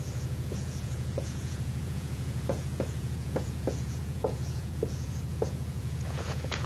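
Dry-erase marker writing on a whiteboard: faint, irregular squeaks and taps of the strokes over a low steady hum. Near the end there are a few sharper clicks and a brief rustle.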